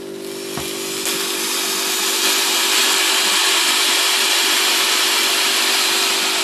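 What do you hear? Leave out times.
Grapes dropped onto the plates of an electric waffle iron with a few faint light taps.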